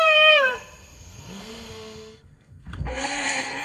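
A shofar blown by a child holds one steady, bright note that ends about three-quarters of a second in, its pitch sagging as the breath gives out. Fainter sounds follow, then a short, loud, breathy burst near the end.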